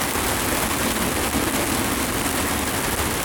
Shaw St, Toronto, ON, Canada - Summer rainstorm from back porch
Rainstorm (and cat) from covered back porch.